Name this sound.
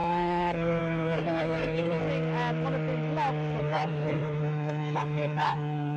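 chainsaw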